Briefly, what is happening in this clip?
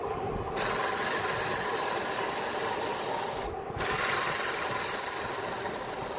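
A wood lathe's motor hums steadily while a hand-held chisel cuts the spinning wood, making a scraping noise.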